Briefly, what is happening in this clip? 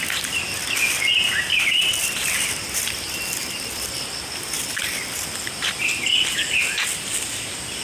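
Small birds chirping in short scattered runs of calls over a steady high insect buzz.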